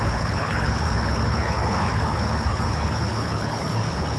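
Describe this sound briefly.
Crickets trilling.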